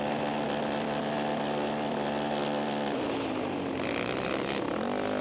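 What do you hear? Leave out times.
Sport quad engine under hard throttle, heard from on board. Its pitch climbs and drops again and again as the rider throttles and shifts.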